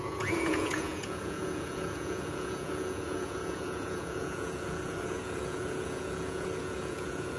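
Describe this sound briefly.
KitchenAid tilt-head stand mixer running, its flat beater mixing eggs and sugar in the steel bowl: a steady motor whine and gear hum.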